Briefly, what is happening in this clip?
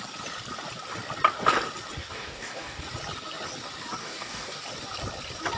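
Bamboo poles knocking against each other and against the bamboo frame as they are handled and laid down.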